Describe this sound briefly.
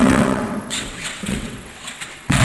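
Speed Stacks plastic cups clattering as they are rapidly upstacked and downstacked on a stacking mat: long bursts of fast clacks and taps, broken by several short pauses between sequences.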